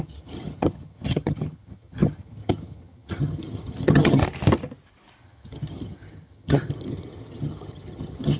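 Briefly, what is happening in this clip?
Plastic K'nex robots being shoved into each other by hand, clattering and knocking together and scraping across cardboard: irregular knocks and rattles in clusters, with short pauses between.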